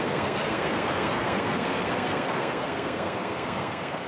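Fast water of a freestone river rushing over rocks, a steady hiss that slowly fades out over the last few seconds.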